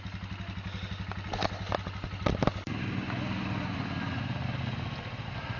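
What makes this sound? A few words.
ATV engine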